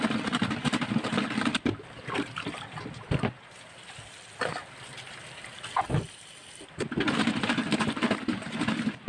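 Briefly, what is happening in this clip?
Water sloshing and splashing in a basin in a stainless-steel sink as live crabs are washed, louder in a few spells, with scattered knocks and clicks from the shells and a metal pot lid.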